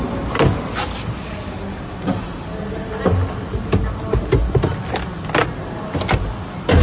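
Clicks and knocks of hands handling the plastic dashboard and open glove compartment of a Toyota car, a sharp loud one about half a second in and a scattered string of lighter ones after, ending with a louder, longer thump near the end.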